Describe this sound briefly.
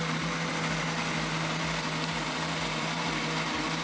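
Countertop blender running at a steady speed, blending a liquid shake of almond milk and banana.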